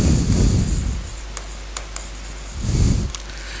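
Pen writing on an interactive whiteboard: a spell of strokes over the first second or so and a shorter one near the end, with faint ticks between.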